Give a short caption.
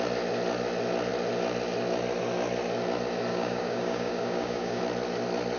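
Rough Country portable twin-motor 12-volt air compressor running under load, inflating a tire from 15 PSI.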